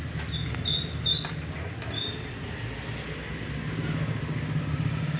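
A steady low mechanical rumble, like a nearby engine running, with a few short high chirps between a half and two seconds in.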